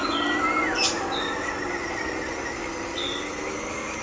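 A 1/10-scale RC truck driving away gives a low steady hum that slowly fades. Short high chirps from small birds come and go over it, and there is one sharp click about a second in.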